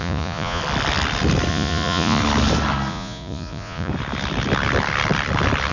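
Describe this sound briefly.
Large RC helicopter flying aerobatics: the rotor blades whooshing and the drivetrain whining, rising and falling in pitch as the helicopter is thrown through manoeuvres.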